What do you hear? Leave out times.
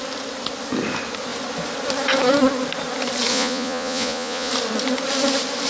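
A swarm of Africanized honeybees buzzing steadily in a mass around their colony on a tree trunk, stirred up by a beekeeper's gloved hands.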